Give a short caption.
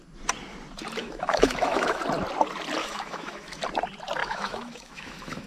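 Water splashing and swirling close to a fishing kayak where a hooked arapaima (pirarucu) is fighting near the surface, with scattered small knocks and clicks.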